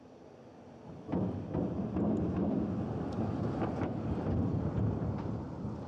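A vehicle crossing the bridge: a rumble that swells about a second in, with a string of sharp knocks over the next few seconds, then slowly fades.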